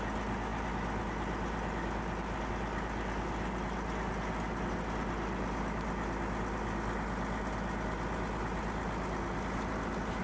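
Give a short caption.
Detroit Diesel 12.7-litre inline-six turbo diesel of a 1988 Freightliner FLC dump truck idling steadily.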